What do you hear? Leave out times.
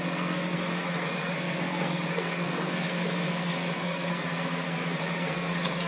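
Bobcat E10 mini excavator's small diesel engine running steadily at a constant pitch.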